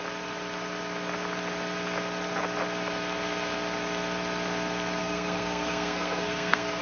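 Steady hum and hiss of an open Apollo air-to-ground radio channel between transmissions, with a few faint clicks.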